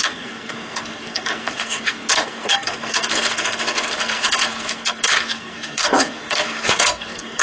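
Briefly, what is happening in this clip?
Metal dial-indicator alignment gauge being handled on a cast-iron table saw top: irregular clicks, clacks and light scrapes as it is set down, slid along the miter slot and its knobs adjusted. A faint steady hum sits under it.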